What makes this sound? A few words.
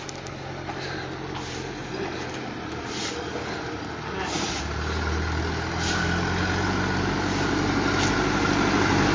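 tractor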